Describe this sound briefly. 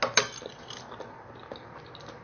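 Metal spoon clinking and scraping against a plate while scooping up stew: a few sharp clinks.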